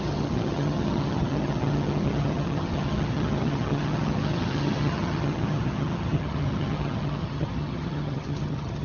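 Steady rush of surf breaking on the beach, with wind on the microphone. Four short, faint thumps of distant fireworks come at intervals, the third the loudest.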